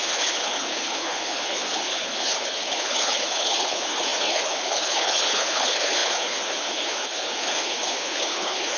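Surf washing onto a sandy beach, a steady even noise with no breaks.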